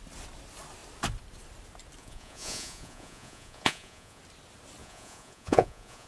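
A few sharp knocks at irregular intervals, one a quick double, the loudest near the end.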